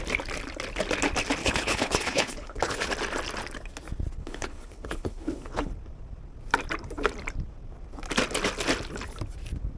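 Liquid being poured, with crackling, in several bursts: a long one of about three seconds at the start, then shorter ones around the middle and near the end.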